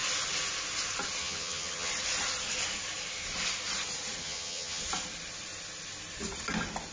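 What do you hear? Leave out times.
Chicken pieces sizzling in hot oil in a metal pot while a spatula stirs and turns them.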